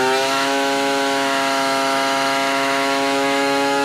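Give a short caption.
Gilera Runner scooter's two-stroke single, bored to 172 cc with a Malossi cylinder kit, pulling a full-throttle run on a roller dyno.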